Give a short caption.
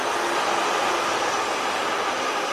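Diesel multiple-unit passenger train passing close by.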